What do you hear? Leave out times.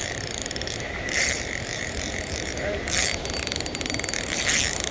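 Spinning reel being cranked against a hooked carp, its gears and drag giving a steady ratcheting tick as the fish is played.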